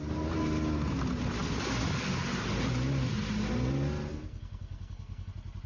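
Small utility vehicle's engine running hard as it is driven, its pitch rising and falling, then about four and a half seconds in settling to a steadier, quieter run with an even pulse.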